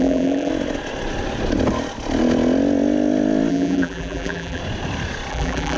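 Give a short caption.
Husqvarna TE250i two-stroke dirt bike engine heard from on board, revving up and dropping back again and again as the throttle is worked over rocky trail.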